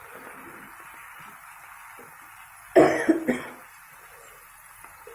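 Fish frying in oil in a nonstick pan on a low flame, a low steady sizzle. About three seconds in, a person gives one short, loud cough.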